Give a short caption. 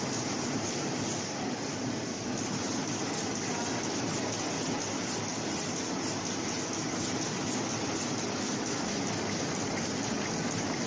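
Flow-wrap (pillow-pack) packaging line and its conveyors running: a steady mechanical noise with a strong hiss.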